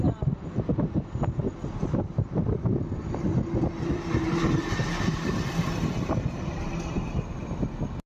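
Engine and road noise of a moving vehicle heard from inside it, a steady low rumble with fluttering, in city traffic. It cuts out abruptly a little before the end.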